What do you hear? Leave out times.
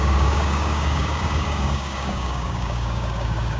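Farm tractor engine running steadily under load as it pulls a rotary tiller through dry soil.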